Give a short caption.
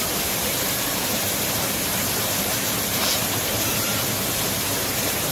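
Steady rushing of water flowing into an elephant pool, an even hiss that does not change.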